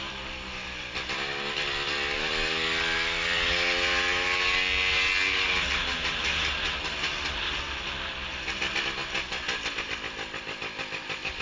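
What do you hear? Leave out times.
Gilera Runner scooter's two-stroke engine, bored out with a Malossi 172 cc kit, running under way with the revs rising and falling several times.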